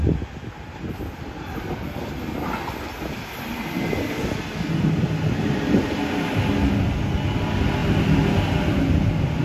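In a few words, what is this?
train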